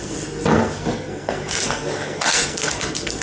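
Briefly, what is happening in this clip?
Heavy boots knocking and scuffing on a tiled floor while they are worn and handled, in a string of separate sharp knocks.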